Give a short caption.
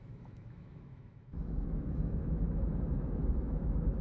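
Road noise of a moving SUV heard from inside.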